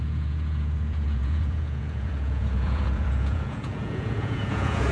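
John Deere 7R310 tractor's diesel engine running steadily as the tractor drives up, growing louder near the end as it passes directly overhead.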